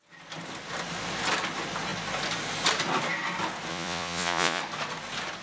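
Backhoe loader's diesel engine running with a steady low rumble as its rear bucket digs into loose concrete paving blocks, with several sharp clacks of the blocks knocking together.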